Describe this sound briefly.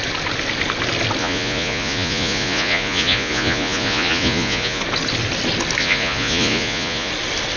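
Water running from a tap into a sink while hands are rubbed together under the stream, a steady rushing splash.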